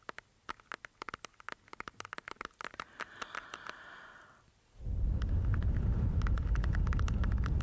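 Fingers tapping on plastic in quick, irregular taps. About five seconds in, a loud low rumbling noise starts and carries on under the taps.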